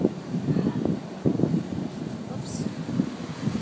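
Wind buffeting the microphone in uneven low gusts, with a brief hiss about two-thirds of the way through.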